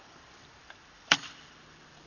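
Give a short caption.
Kick scooter clacking on a concrete skatepark box: about half a dozen sharp knocks of metal wheels and deck on concrete.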